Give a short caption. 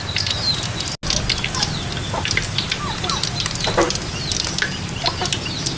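Chickens clucking amid many short chirps from small birds, over a steady low background noise.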